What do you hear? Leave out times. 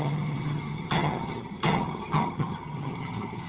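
Diesel engines of a Tata Hyva 2628 tipper truck and a JCB 3DX backhoe loader running under work.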